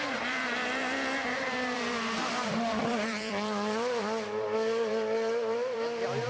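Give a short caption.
Rally cars on a tarmac stage, one after another: a Renault Clio.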